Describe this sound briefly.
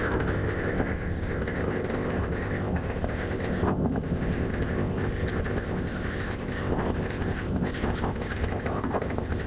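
Wind rushing over the camera microphone during a fast mountain bike descent, with the Specialized Fuse hardtail's tyres rumbling over the dirt trail and scattered clicks and rattles from the bike.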